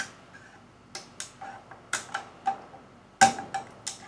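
Small 3D-printed plastic parts being handled on a 3D printer's print bed: about ten light, irregular clicks and taps, the loudest about three and a half seconds in.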